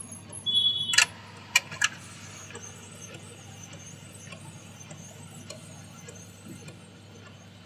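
Epson L8050 inkjet printer's mechanism working during a print job. About half a second in there is a brief high whine, followed by three sharp clicks, then a faint steady hum with light ticking as the paper is drawn slowly through.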